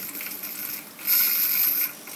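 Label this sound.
servo motor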